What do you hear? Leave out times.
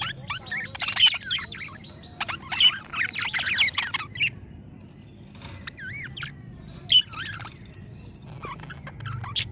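A flock of budgerigars chirping.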